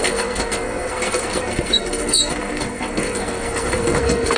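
Electric roller garage door's motor running with a steady hum as the door opens, with a sharp knock near the end.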